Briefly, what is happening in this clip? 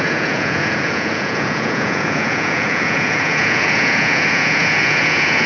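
Preet 987 combine harvester running while cutting wheat: a steady, loud mix of engine and threshing machinery noise.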